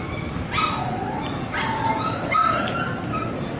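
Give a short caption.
An animal's short, high-pitched whining calls, about five with pauses between.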